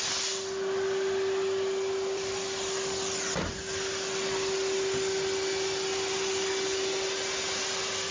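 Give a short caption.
Vacuum cleaner motor running with a steady whine and suction rush.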